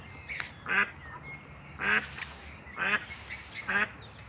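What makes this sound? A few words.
duck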